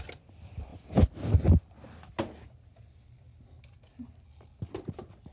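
Several sharp knocks and thumps in a small room, the loudest about one and a half seconds in, then a few softer taps near the end.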